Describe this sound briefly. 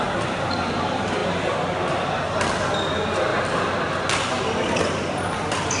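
Badminton rackets striking a shuttlecock during rallies.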